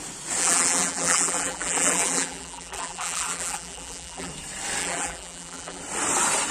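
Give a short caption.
Plastering trowel scraping and rubbing wet texture plaster across a wall in repeated short strokes.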